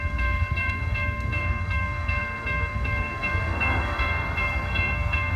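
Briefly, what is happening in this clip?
Amtrak Superliner bilevel passenger cars rolling past close by: a steady low rumble of wheels on rail with a steady high whine over it.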